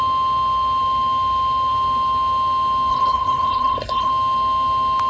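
NOAA Weather Radio 1050 Hz warning alarm tone through a Midland weather alert radio's small speaker: one steady, high single-pitch beep with a brief break about three and a half seconds in. The tone signals that a warning broadcast follows, here a severe thunderstorm warning.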